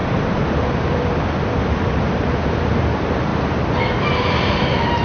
Τα Παπάκια, Πινδάρου, Ξάνθη, Ελλάδα - Park Nisaki/ Πάρκο Νησάκι- 11:00
River flow, people talking distant, rooster crowing.
Περιφερειακή Ενότητα Ξάνθης, Περιφέρεια Ανατολικής Μακεδονίας και Θράκης, Αποκεντρωμένη Διοίκηση Μακεδονίας - Θράκης, 12 May 2020, 11:00